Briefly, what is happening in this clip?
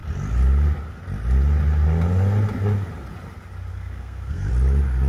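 Off-road 4x4's engine revving hard in four surges, the pitch climbing in each before it drops back between them.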